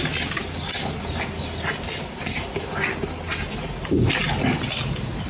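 Close-up chewing and mouth smacking of a person eating instant noodles and bread: a quick, irregular run of wet clicks, with a louder burst a little before the end.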